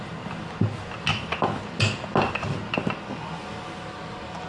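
Wooden rolling pin knocking and clacking on a stone countertop while roti dough is rolled out: a run of short, sharp knocks over the first three seconds.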